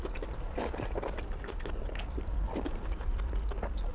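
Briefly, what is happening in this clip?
A person eating noodles close to the microphone: wet chewing and lip clicks.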